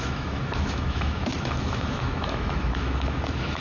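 Outdoor background noise: a steady low rumble, with a few light clicks and one sharp knock about one and a half seconds in.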